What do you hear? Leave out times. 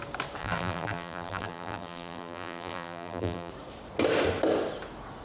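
Bonnet of a Volkswagen Scirocco being opened: footsteps and small handling knocks.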